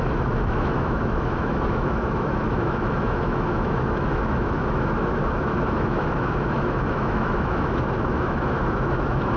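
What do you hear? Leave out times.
Steady road and engine noise of a moving car, heard inside the cabin: a continuous low rumble with an even level.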